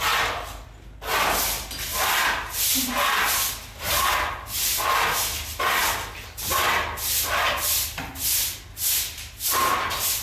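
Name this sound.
scraping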